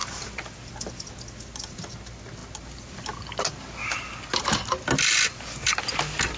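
Handling noise: scattered small clicks and a brief jangling rattle about four and a half seconds in, over a low steady hum.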